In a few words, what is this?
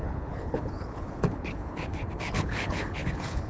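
footstep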